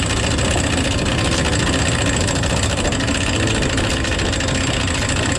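A fishing boat's engine running steadily, with the deck capstan winch turning as the anchor chain is hauled aboard.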